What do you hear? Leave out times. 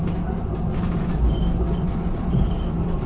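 BN GTL8 articulated tram running along street track, with a steady hum from its running gear and motors.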